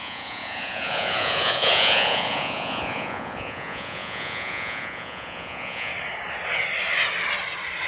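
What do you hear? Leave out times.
Kingtech K-260 turbine of a large RC jet making a fast pass.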